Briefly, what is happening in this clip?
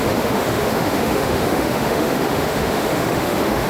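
Steady, unbroken rush of flowing water.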